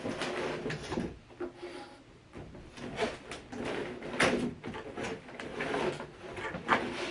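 A clear plastic figure tray being slid out of a large cardboard box: scraping of plastic against cardboard, with irregular clicks and knocks.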